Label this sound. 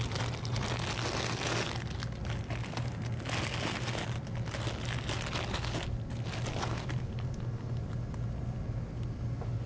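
plastic bottle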